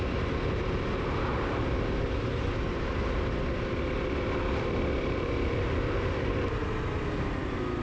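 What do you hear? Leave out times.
Off-road motorcycle engine running while riding.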